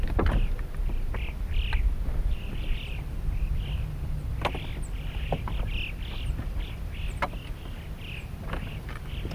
Ploskos, Konitsa, Greece - Ploskos Soundscape
This is a collage of sounds all recorded yesterday on an Olympus LS 14 as we walked from the Katfygio (Refuge Hut) to Ploskos at 2397m in the Tymfi range of mountains. There was a fair breeze and glorious sunshine. We made our way through the limestone pavements and rock rivers, sounding like crockery. We could hear Rock Pippits, Choughs (please correct me if wrong)and in the distance some chamois descending from the climbers peak (the real peak is inaccessible to all but the insane!
6 September, 13:28